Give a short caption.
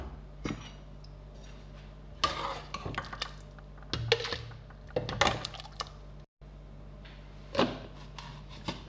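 Knocks and clinks of utensils against a pot and a plastic blender jar as boiled oranges, lemon and carrots are put in.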